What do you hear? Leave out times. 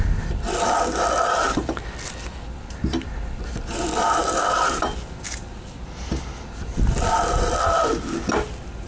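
Metal rabbet plane cutting a rabbet along the edge of a board.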